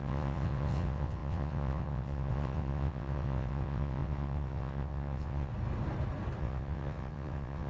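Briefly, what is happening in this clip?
A Gen III Hemi V8 in a 1928 Dodge rat rod cruising steadily at highway speed, heard from inside the cab as a continuous low drone mixed with road and wind noise.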